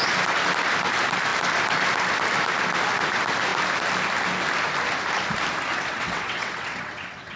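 Audience applauding. One person claps close by, about four sharp claps a second, over the first four seconds. The applause fades out near the end.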